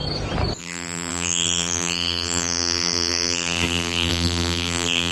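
Small birds chirping and trilling repeatedly over a steady hiss of outdoor background noise, coming in after a brief quiet start.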